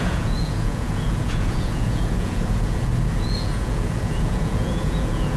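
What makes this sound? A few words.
train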